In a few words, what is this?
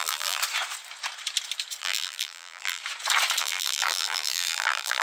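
cardboard box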